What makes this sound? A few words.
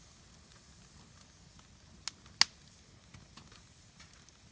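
metal taps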